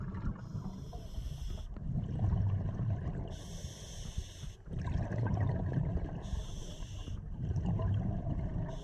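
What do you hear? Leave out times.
Scuba diver breathing through a regulator underwater.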